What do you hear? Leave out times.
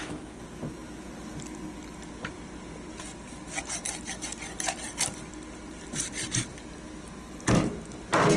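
Large kitchen knife cutting through raw chicken joints and bone onto a plastic cutting board: scattered clicks and crunches.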